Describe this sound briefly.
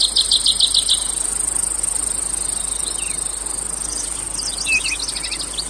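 Cicadas and other insects: a steady high-pitched drone.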